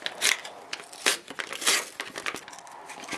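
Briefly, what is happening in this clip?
Manila paper envelope being handled and torn open.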